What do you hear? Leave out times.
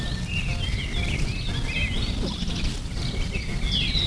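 Small birds chirping and twittering in short clusters, over a continuous low rumble.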